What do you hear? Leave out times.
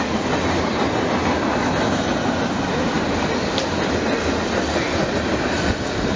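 Mixed freight train's cars rolling past close by: a steady rumble and clatter of steel wheels on the rails.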